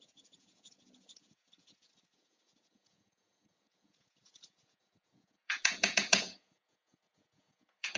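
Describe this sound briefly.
Garlic cloves rubbed on the small grater of a nylon kitchen utensil, a faint fine rasping.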